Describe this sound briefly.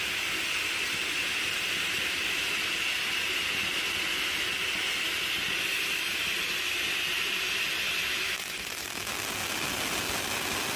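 Maximum Overdrive firework fountain spraying sparks with a loud, steady hiss.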